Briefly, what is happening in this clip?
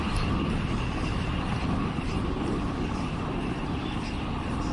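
Outdoor town street ambience: a steady low rumble.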